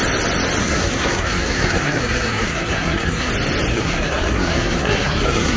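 Steady rush of surf on a sandy beach mixed with wind buffeting the microphone.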